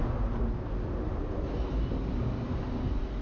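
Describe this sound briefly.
Electric scooter riding through city street traffic: a steady low rumble of wind and road noise with a faint steady whine underneath.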